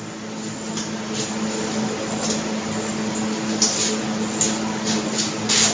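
Hot desi ghee sizzling softly in a kadhai, a steady hiss broken by a few scattered small crackles and pops.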